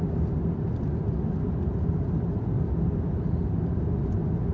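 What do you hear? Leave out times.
Steady low rumble of an airliner cabin in cruise, the engine and airflow noise holding an even level.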